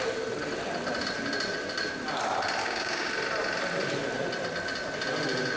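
Small electric motors of a pole-climbing robot running as it climbs a wooden pole, a steady high whine, over the background chatter of a crowded hall.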